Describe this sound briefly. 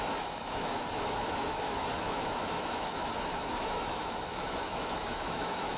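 Home-built turbocharger gas-turbine jet engine running on the spot.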